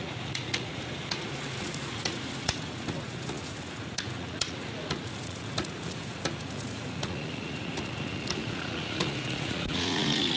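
Egg parathas sizzling in oil on a large flat street-stall griddle (tawa), with repeated sharp clicks of a metal spatula striking the griddle as the cook scores the parathas. A vehicle passes near the end.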